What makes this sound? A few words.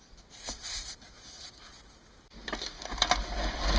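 handbike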